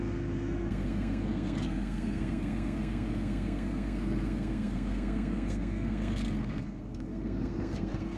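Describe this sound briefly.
JCB 4CX backhoe loader's diesel engine running steadily while the backhoe works, its steady drone wavering slightly in pitch.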